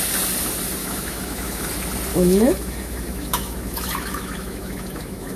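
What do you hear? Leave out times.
Water being added to a pressure cooker of hot, oily chicken masala.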